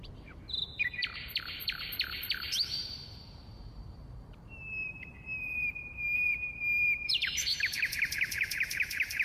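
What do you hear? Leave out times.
Common nightingale singing.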